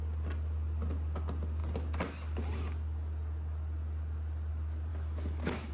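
Cordless driver backing out 10 mm screws from a plastic undercover in two short runs, about two seconds in and again near six seconds, each with a sharp click and plastic rattle. A steady low hum runs underneath.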